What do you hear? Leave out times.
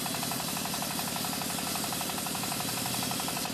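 Band sawmill running and sawing lengthwise through a waru (sea hibiscus) log: a loud, steady mechanical noise with a fast, even pulsing.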